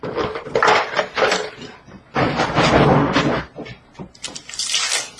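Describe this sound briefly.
Sports card packs being torn open and their wrappers crinkled, with cards shuffled and slid against one another in an irregular string of rustles, scrapes and small clicks.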